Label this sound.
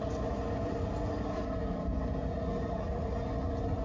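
engine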